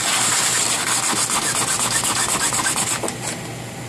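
A tissue wet with isopropyl alcohol scrubbed quickly back and forth over a circuit board, cleaning the pads after desoldering; the rapid, even rubbing stops about three seconds in.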